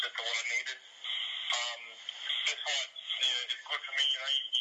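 Speech only: a man talking continuously over a phone line, thin-sounding with no bass.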